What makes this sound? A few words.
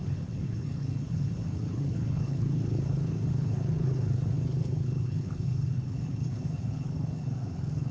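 engine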